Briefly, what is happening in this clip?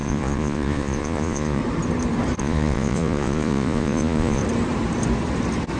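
Steady background rumble with a low hum underneath and faint light ticking, as inside a moving vehicle.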